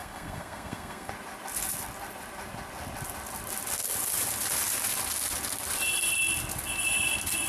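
Rustling as clothes are handled, loudest in the second half, with two short high-pitched beeps near the end.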